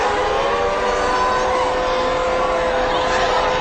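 Civil defense air-raid sirens wailing, one steady held tone with fainter pitches drifting slowly up and down above it: the warning of an incoming nuclear missile attack. A noisy wash of crowd and street sound lies beneath.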